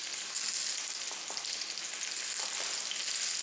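Chicken sizzling and crackling as it sears in hot rapeseed oil in a frying pan, with a sharp click near the end.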